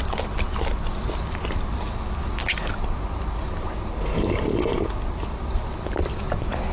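Close-up mouth sounds of eating: a few wet chewing clicks, then about four seconds in a sip of chicken tinola broth lasting about a second. Two sharp mouth clicks follow.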